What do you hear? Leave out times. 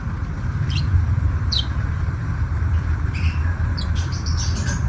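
Lovebirds chirping: short, high-pitched squeaks come irregularly throughout over a steady low hum.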